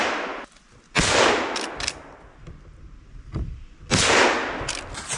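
Two rifle shots from a Henry lever-action rifle, each a sharp crack with about a second of echo through the trees, about three seconds apart. The echo of an earlier shot is still fading as the sound begins.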